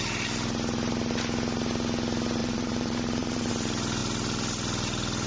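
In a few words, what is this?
circular saw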